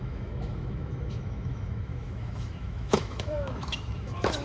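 Tennis serve: a racket strikes the ball with a sharp crack a little past the middle, followed about a second and a half later by another ball impact as the point plays on. Short pitched squeaks or grunts come after each hit, over a steady low outdoor hum.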